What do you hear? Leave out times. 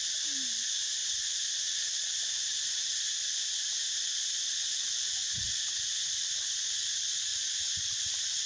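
A steady insect chorus: a continuous, high-pitched drone of chirring insects that holds unchanged.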